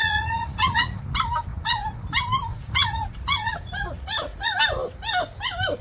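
A stray puppy stuck in a drainage channel crying in distress: a rapid string of short, high-pitched, squeaky whimpers, two or three a second, each bending up and down in pitch. It is crying because it wants to climb out and can't.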